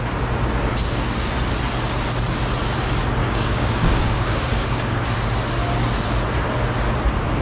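Aerosol spray can hissing in three bursts with short breaks between them, over a steady low shop hum.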